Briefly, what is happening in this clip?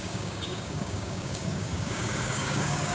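Road traffic passing close by.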